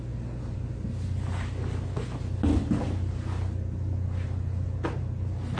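A body landing on a padded grappling mat with one heavy thud about halfway through, then a softer bump near the end, over a steady low hum.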